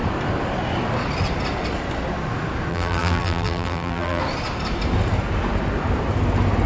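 Street traffic noise with a steady mix of passing vehicles; a vehicle's low rumble grows louder over the last couple of seconds.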